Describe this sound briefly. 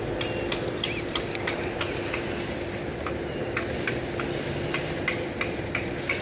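Spinning fishing reel clicking faintly and irregularly while a hooked fish is reeled in.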